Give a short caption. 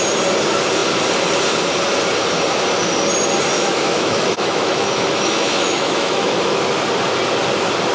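Sweet-corn processing and canning line machinery running: a loud, steady mechanical din from conveyors and rotating equipment, with a faint hum running through it.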